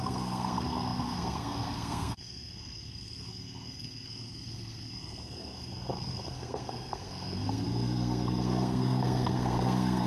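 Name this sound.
car engine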